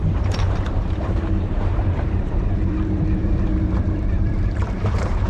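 Wind on the microphone and sea water washing around a concrete tetrapod breakwater, over a steady low hum, with a couple of faint clicks.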